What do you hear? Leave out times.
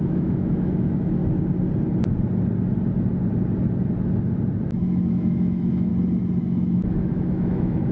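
Steady road noise and engine hum of a moving car, heard from inside the cabin.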